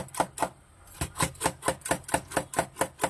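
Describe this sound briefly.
Spring coil whisk beating eggs in a stainless steel tumbler.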